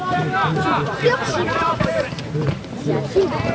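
Several voices shouting and calling out at once, overlapping, with two sharp knocks, one about a second in and one near the end.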